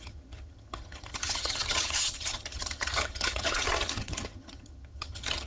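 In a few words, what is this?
card sleeve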